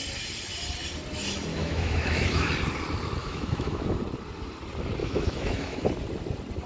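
A motorcycle's engine as it rides past and away down the road, loudest about two and a half seconds in. Wind rumbles on the microphone throughout.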